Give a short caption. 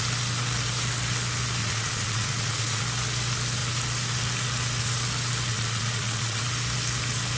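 Green peas sizzling in a nonstick frying pan, a steady hiss over a constant low hum.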